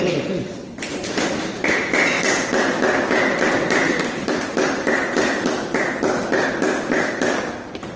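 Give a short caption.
Table tennis balls clicking off paddles and tables during rallies.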